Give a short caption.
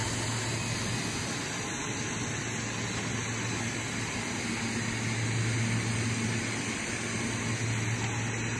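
Rubber hose production line machinery running: a loud, steady rushing noise.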